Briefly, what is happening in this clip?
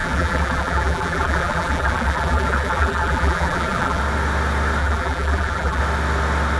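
A steady, loud, low engine drone with an even hum that does not change in pitch or level.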